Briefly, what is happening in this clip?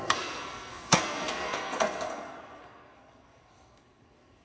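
Skateboard wheels rolling on a hard stone floor.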